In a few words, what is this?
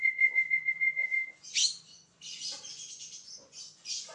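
whistle, lovebird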